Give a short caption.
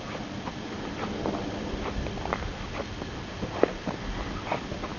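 Footsteps on loose gravelly ground, irregular short crunches over a steady background hiss.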